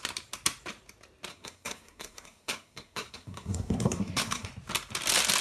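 Plastic cookie-mix packet crackling in a rapid run of small clicks as it is shaken out over a mixing bowl. Near the end it is scrunched up, giving a dense crinkling.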